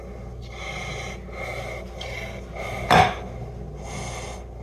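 Black pepper being shaken from a small metal shaker over a glass in several soft, short sprinkles, with one sharp knock about three seconds in.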